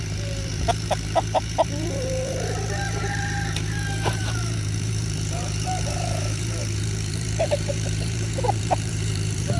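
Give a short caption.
Rooster giving short, low clucking calls a few times over a steady low hum.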